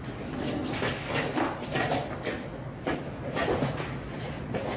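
Wooden chess pieces knocking on a wooden board and a chess clock being pressed during fast blitz play: a series of irregular sharp knocks and clicks over steady room noise.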